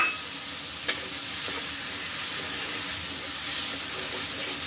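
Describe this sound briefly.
Ground spices and ginger-garlic paste sizzling in hot oil in a karahi, while a metal spatula stirs and scrapes the pan with occasional clinks.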